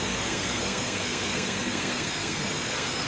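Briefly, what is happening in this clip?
Forklift engine running under a loud, steady rushing noise, with a faint low hum beneath it.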